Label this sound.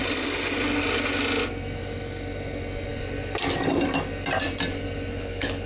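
wood lathe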